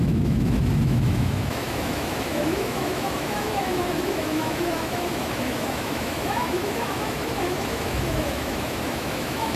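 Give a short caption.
Heavy rain pouring steadily onto a yard, leaves and roofs. Two low rolls of thunder come through it.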